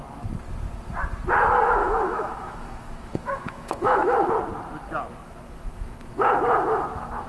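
A cricket bat striking a ball once, a sharp crack about halfway through. Three short calls are heard around it, one before the crack and two after.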